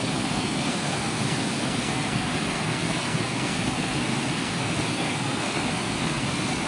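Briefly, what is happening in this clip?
Waterfall and stream rushing over boulders, a steady full rush of water.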